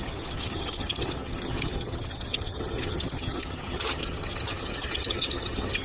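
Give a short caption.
Water spraying from a garden hose onto bare soil, a steady hiss and patter, with a few short chirps now and then.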